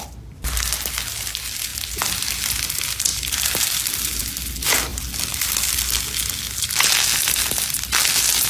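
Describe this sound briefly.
Grainy lime-green slime being squeezed, kneaded and stretched by hand, giving dense, irregular crackling and crunching with louder crunches scattered throughout.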